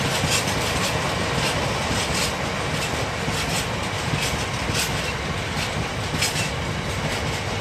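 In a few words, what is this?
freight train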